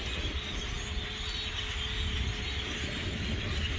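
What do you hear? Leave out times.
Din of a very large flock of birds calling all at once, a dense, steady chatter that is so loud, over a low rumble.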